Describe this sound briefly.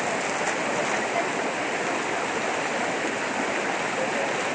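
Shallow river rapids rushing steadily over rocks, a continuous babbling wash.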